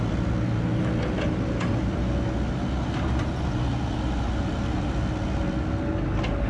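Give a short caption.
Caterpillar 312B hydraulic excavator's diesel engine running steadily under digging load, with scattered sharp clanks and knocks from the bucket and boom linkage.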